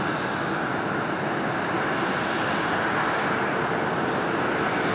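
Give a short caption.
Jet engines of a Bombardier Global Express business jet running at low taxi power.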